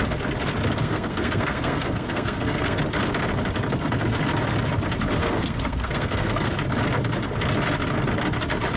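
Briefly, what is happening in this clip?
Heavy rain mixed with hail falling steadily: a dense, even patter of many small hits that keeps up without a break.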